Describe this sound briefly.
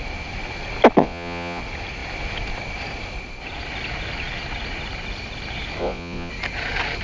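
Baitcasting reel at work while frog fishing.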